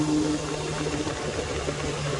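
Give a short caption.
Suzuki Bandit 600's inline-four engine running at a steady road speed, with wind rushing over the rider and the phone microphone. The engine note rises slightly.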